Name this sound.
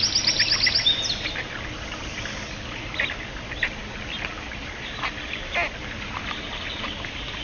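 songbird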